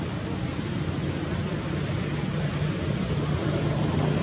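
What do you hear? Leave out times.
Steady, even rushing background noise with a constant low hum underneath, and no distinct calls, knocks or other events.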